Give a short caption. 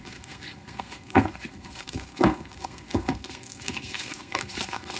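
Tarot cards being gathered up and handled on a table.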